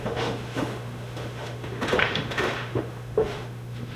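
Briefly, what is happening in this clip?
Hurried footsteps through a house.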